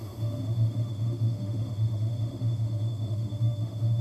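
Faceting machine running: a steady low motor hum, with an uneven grinding noise from a gemstone held against the spinning lap.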